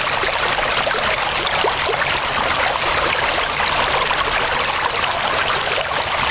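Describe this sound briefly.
Steady, even rushing noise with no pitch or rhythm, like running water, unchanging throughout.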